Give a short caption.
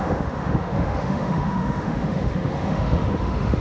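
Diesel farm tractor engine running steadily as it pushes a jet back, with wind buffeting the microphone.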